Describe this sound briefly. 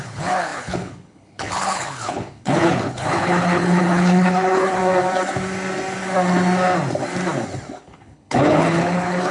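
Hand-held immersion blender running in a saucepan, puréeing cooked courgette and potato into a smooth soup.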